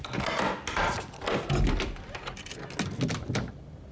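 An apartment door being unlocked and opened: a quick run of metallic clicks, rattles and knocks lasting about three and a half seconds, with one heavier thump near the middle.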